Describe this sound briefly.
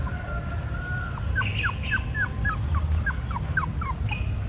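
Puppy whimpering.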